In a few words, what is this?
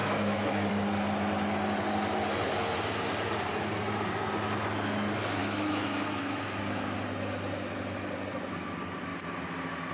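car engine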